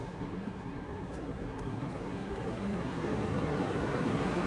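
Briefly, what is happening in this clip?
Steady diesel engine noise from a harbour tug working alongside, with a low hum.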